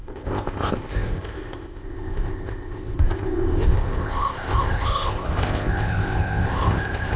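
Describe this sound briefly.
Razor electric dirt bike being ridden.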